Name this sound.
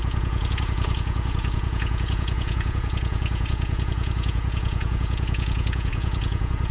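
motorcycle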